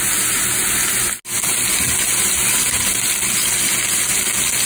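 Chopped spring onions sizzling in hot oil in a frying pan: a steady hiss, broken by a brief gap about one and a half seconds in.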